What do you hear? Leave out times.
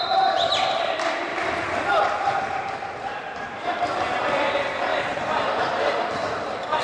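Basketball game in a large sports hall: a ball bouncing on the court floor amid players' shouts and calls.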